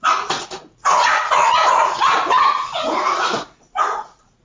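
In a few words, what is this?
dog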